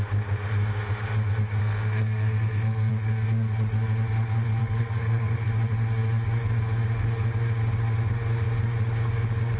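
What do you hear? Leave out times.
C Stock racing hydroplane's outboard motor running hard at a steady high pitch.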